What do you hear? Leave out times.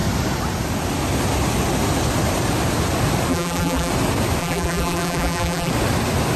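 Steady rushing of a large waterfall and rapids, white water pouring over wide rock ledges.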